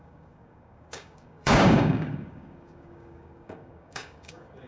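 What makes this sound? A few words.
revolver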